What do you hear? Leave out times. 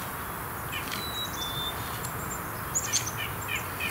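Wild birds chirping and calling in short, high notes scattered all through, over a steady low background rumble.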